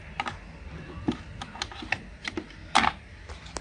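Irregular light clicks and taps from hands handling hard plastic, with a slightly louder knock about three seconds in.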